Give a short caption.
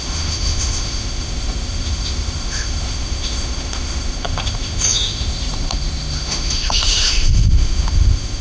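Fish crow giving short "anh" calls over and over, with higher chirps of other small birds in between.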